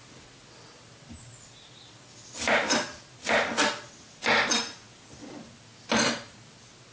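Chef's knife chopping a tomato on a wooden cutting board: about ten sharp knocks of the blade on the board, starting about two and a half seconds in after a quiet start, some in quick pairs.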